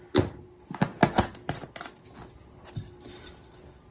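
A handful of light knocks and clicks as a small plastic mica jar and a coated tumbler are picked up and handled on a craft table. Most of them fall in the first two seconds, with fainter taps after.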